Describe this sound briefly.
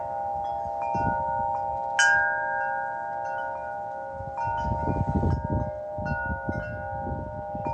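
Metal wind chimes ringing in gusty wind: several tones struck at irregular moments and ringing on over one another, with the rush of wind surging in gusts.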